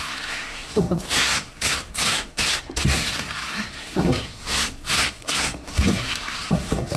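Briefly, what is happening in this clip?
A spoon stirring cornflakes into melted chocolate in a ceramic bowl: repeated scraping against the bowl with the crackle of the flakes being broken up.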